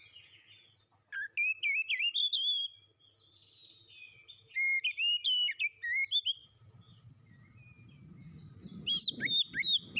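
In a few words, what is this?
magpie-robin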